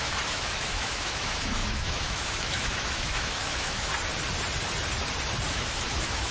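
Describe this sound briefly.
Heavy rain drumming on the roof and windows of a motor grader's closed cab, heard from inside.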